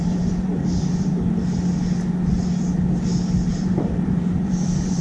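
Marker pen writing on flip-chart paper: about six short scratchy strokes, roughly one a second, over a steady low hum in the room.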